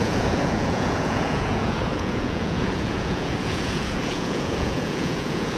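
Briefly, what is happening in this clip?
Ocean surf washing and breaking against a rocky shoreline, a steady rush, with wind buffeting the microphone.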